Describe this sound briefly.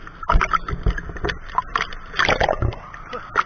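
Sea water sloshing and splashing against a camera held at the surface.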